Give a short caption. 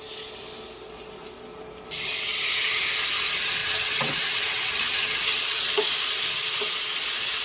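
Fat sizzling in a nonstick pan as pork belly fries in oil and butter.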